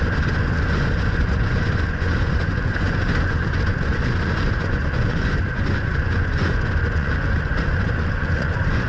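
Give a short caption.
Nissan Pulsar GTI-R with its turbocharged SR20DET four-cylinder cruising at a steady road speed, heard from an action camera mounted on the outside of the car: wind rushing over the microphone and tyre and road noise over the engine.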